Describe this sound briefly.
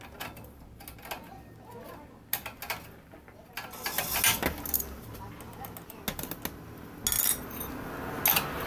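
Metal hand tools clinking and clicking against the bolts of a motorcycle's rear wheel and drum-brake fittings as a spanner works them.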